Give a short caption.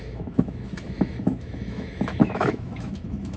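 Irregular light taps, clicks and rustles of insulated hook-up wire being handled and pushed through holes in a cardboard box.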